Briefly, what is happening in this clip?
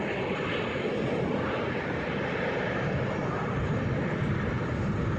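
Jet airliner's engines running while it moves along the runway on the ground.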